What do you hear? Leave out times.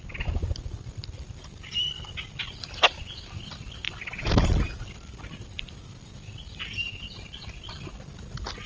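A flock of grackles feeding on the ground with many short, scattered calls and chips. Now and then wings flap loudly as birds take off, land and scuffle.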